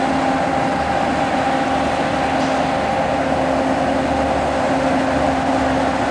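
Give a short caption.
Steady drone of construction-site machinery with a constant hum.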